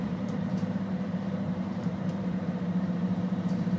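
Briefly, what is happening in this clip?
Mercedes-Benz O500LE city bus heard from inside the passenger saloon while driving at a steady speed: a low engine drone with a steady, even-pitched whine from its ZF gearbox.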